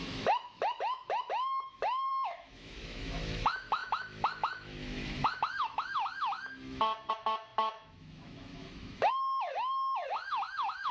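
Custom Whelen 60-watt, 24-tone police escort siren sounding through a 15-watt horn speaker, switched through several of its tones: quick rising chirps repeated rapidly, a fast two-tone warble, and held high notes, changing pattern a few times with short breaks between.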